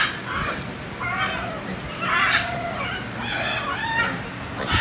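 Squirrel monkeys calling: a string of short, high, pitched calls about once a second.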